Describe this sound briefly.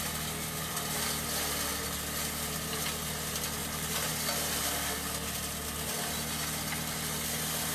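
Engine and spreading machinery of a lime spreader working through an orchard, running at a steady drone with a constant hum.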